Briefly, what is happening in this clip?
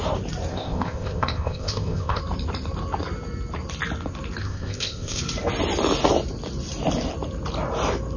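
Close-miked eating sounds: biting into and chewing pieces of mutton curry, wet and irregular.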